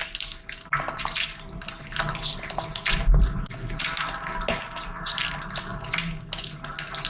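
Close-miked wet eating sounds: fingers mashing rice and curry and mouth chewing, with many small irregular smacks and clicks.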